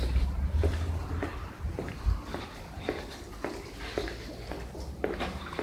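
Footsteps on a hard tiled floor, a little under two steps a second, with a low rumble fading out over the first two seconds.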